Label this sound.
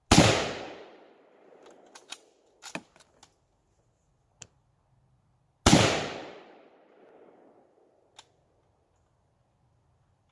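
handgun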